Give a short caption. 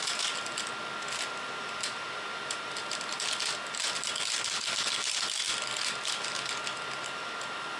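A 3x3 Rubik's cube being turned quickly by hand.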